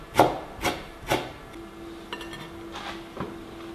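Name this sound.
knife chopping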